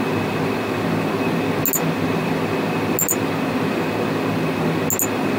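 Four sharp double clicks of a computer mouse button at uneven intervals, over near-silent room tone.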